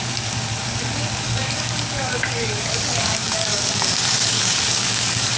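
Chicken frying in oil in a frying pan: a steady sizzle that gets a little louder from about halfway through, with a sharp click about two seconds in.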